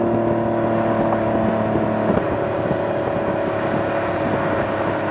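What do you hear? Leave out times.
Exhaust note of a 1998 Acura NSX-T's 3.2-litre V6 through a GT Lightweight aftermarket exhaust, heard close to the tailpipes while driving at highway speed. The note is a steady drone that changes pitch several times.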